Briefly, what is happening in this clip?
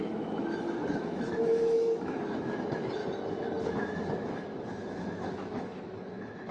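A tram running through a curved track junction: steel wheels rumbling and squealing on the rails.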